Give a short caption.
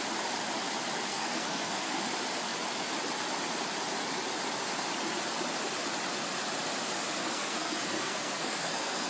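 Rocky stream rushing and splashing over smooth boulders in small cascades: a steady, even rush of water without a deep rumble.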